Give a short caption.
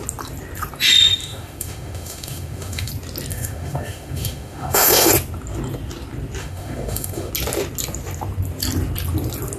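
Wet, sticky squelching of khichdi being mashed and scooped by hand on a steel plate, along with mouth sounds of eating it: chewing and lip smacking.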